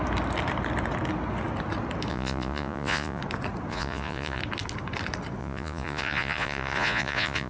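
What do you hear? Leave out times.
Kitten crunching dry cat food.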